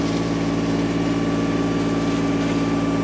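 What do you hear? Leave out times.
Fire engine's engine running at a steady speed, driving the pump that feeds water pressure to the hose, with a steady whine above its hum.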